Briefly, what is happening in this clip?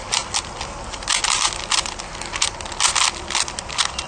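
A 3x3 Rubik's cube being turned one-handed.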